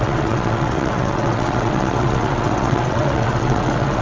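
A docked ferry's engines idling: a steady low drone.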